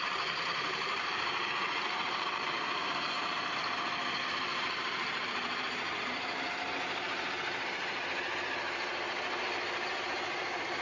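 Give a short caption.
Diesel engine of a Caterpillar rubber-tracked tractor running steadily as it pushes snow with a large front plow blade.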